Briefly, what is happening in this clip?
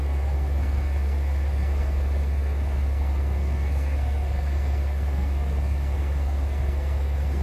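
Heavy earthmoving diesel engine idling steadily, a constant deep rumble with no change in speed.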